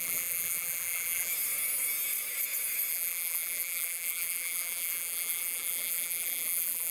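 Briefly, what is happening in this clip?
Hammer blows on a steel trailer axle, about seven ringing strikes in quick succession.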